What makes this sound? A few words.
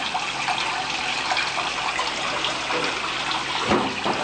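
water tap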